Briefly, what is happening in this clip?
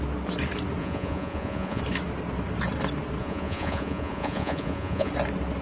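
Distilled water poured in a stream from a plastic bottle into a glass beaker.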